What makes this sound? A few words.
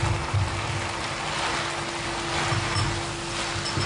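frying pan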